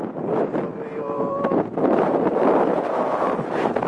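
Strong, gusting blizzard wind buffeting the microphone, rising and falling in loudness.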